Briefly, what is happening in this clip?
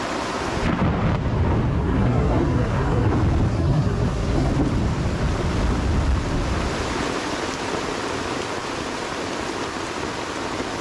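Heavy rain pouring steadily.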